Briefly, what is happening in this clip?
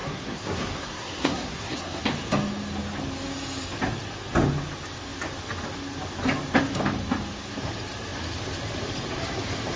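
Caterpillar 329D hydraulic excavator's diesel engine running steadily while it works a screening bucket.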